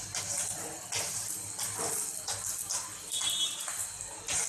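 Paratha frying on a flat griddle, its oil sizzling with a steady hiss, while a metal spatula presses and scrapes against it in sharp scrapes and taps at irregular intervals.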